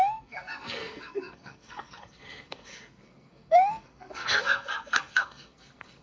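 A person laughing in short, choppy bursts. A short, loud rising tone sounds twice, about three and a half seconds apart, and each time the laughter follows it.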